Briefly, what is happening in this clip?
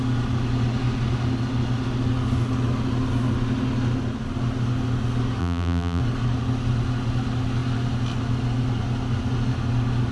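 Steady low motor hum of shop background, unchanging throughout.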